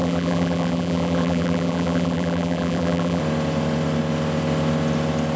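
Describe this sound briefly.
Woodland Mills WC88 PTO wood chipper, driven by the tractor, running steadily.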